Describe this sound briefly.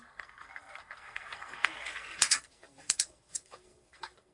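Plastic marble-run track pieces being handled: scattered sharp clicks and clacks.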